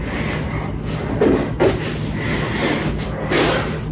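A man breathing out hard through the nose during core exercise. There are two short, sharp breaths about one and a half seconds in and another near the end, over quiet room tone.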